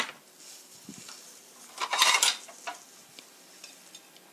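A cooking pot and a ceramic plate clattering as they are handled. A knock comes just after the start, then a short burst of clinks and clatter about two seconds in, then a few lighter clicks.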